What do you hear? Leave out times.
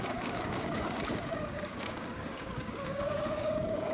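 Sur Ron Light Bee X electric dirt bike's motor and chain drive whining as it rides a rough dirt trail.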